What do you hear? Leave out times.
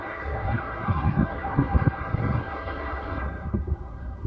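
Diesel freight locomotive's air horn sounding one long blast, several tones together in a chord, as the train approaches a level crossing.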